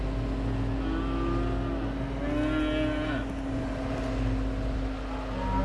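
Young cattle mooing, two or three calls, the loudest about halfway through, over a steady engine drone.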